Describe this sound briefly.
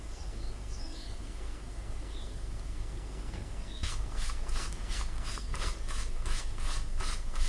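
A hand rubbing back and forth over the plastic wing of a scale model aircraft, wiping and streaking a freshly applied weathering wash.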